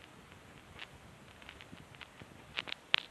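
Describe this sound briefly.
Scattered light taps close to the microphone.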